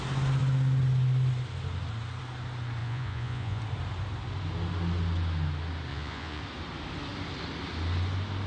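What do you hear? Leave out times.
Exhaust of an ABT Audi RS6-R C8's twin-turbo V8 with its particulate filter deleted.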